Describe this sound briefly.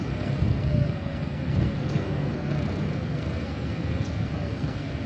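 Distant diesel engines running steadily, a low rumble with a faintly wavering pitch: a Kubota tractor driving down off a truck's trailer.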